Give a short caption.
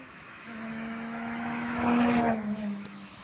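Porsche Cayman 987 flat-six breathing through an SW-Exhaust stainless steel sport rear muffler.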